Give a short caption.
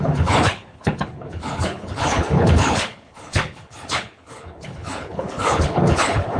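Twin-cylinder slide-valve gas engine with flame ignition running, a rapid string of sharp exhaust and valve-gear knocks.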